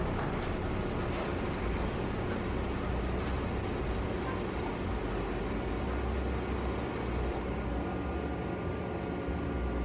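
Steady mechanical running of a garage door opener raising the overhead door, with an SUV idling in the driveway; a sharp knock just after the start, and the high hiss thins out about seven and a half seconds in.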